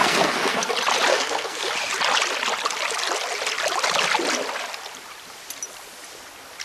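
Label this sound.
wading water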